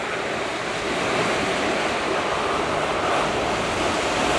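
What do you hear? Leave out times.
An off-road 4x4's engine working hard as the vehicle ploughs through deep mud and water, under a steady rush of splashing and sprayed mud.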